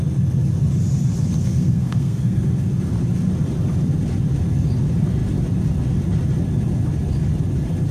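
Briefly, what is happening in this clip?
Cabin sound of a Siemens Avenio low-floor tram on the move: a steady low rumble of wheels on rail and running gear.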